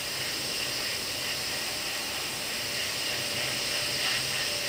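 Steady, even background hiss with no distinct event.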